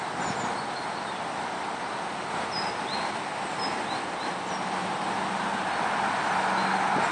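Small birds chirping in short, high calls over a steady outdoor background rush, with a faint low hum in the second half.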